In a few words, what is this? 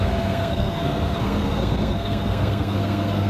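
machine gun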